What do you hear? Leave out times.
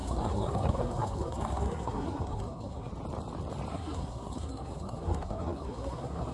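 Wind rushing over the microphone of a moving motorbike, with the bike's running and road noise underneath.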